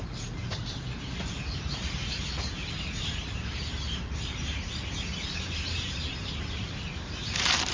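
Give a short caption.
Outdoor ambience of birds chirping over steady background noise.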